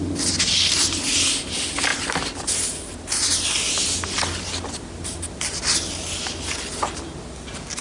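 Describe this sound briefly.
Paper pages of a bound journal being turned by hand, one after another.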